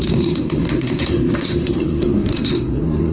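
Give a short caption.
Metal costume jewelry clinking and jangling as pieces are handled in a pile.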